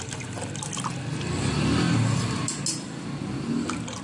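Buttermilk (thinned curd) pouring in a thick stream into ragi porridge in a clay pot, getting louder about halfway through.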